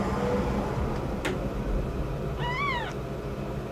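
Newborn kitten giving one short, high mew about three seconds in, its pitch rising and then falling. A single sharp click comes about halfway through.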